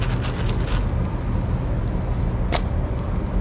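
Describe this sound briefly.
Steady low rumble of a motor vehicle running.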